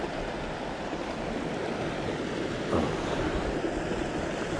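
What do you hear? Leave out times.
Steady rush of moving water, with wind on the microphone and a few brief knocks or splashes.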